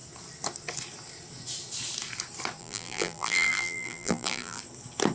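Thick, sticky slime being squeezed and kneaded by hand in a plastic cup, giving scattered wet clicks and small pops, with one louder snap near the end.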